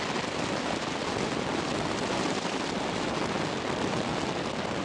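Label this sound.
wind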